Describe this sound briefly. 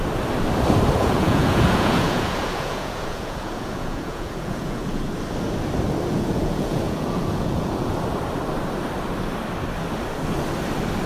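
Ocean surf.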